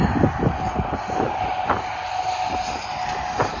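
Outdoor background noise: a faint steady drone, with an irregular low rumble on the microphone.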